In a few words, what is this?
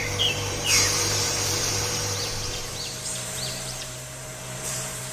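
hum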